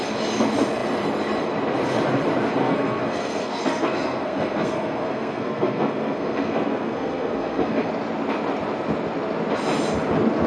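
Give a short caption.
Izuhakone Railway Sunzu Line electric train running steadily, heard from inside its cab: continuous noise of the wheels on the rails and the car body in motion.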